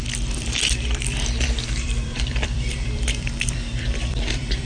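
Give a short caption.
A person biting into and chewing a mouthful of a raw vegan wrap rolled in a green leaf, with many small, sharp clicks as the food breaks between the teeth. A low steady hum runs underneath.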